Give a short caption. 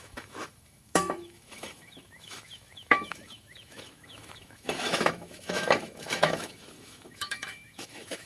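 Steel pallet fork tine being carried and hooked onto the fork frame: metal clinks and footsteps on dirt.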